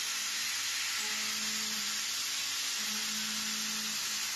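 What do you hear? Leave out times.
End mill on a CNC vertical milling machine cutting a metal plate under a coolant nozzle: a steady high hiss of cutting and spray, with a faint low tone that comes and goes several times as the tool moves through the cut.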